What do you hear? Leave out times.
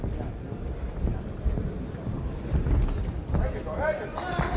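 Boxing-arena crowd noise.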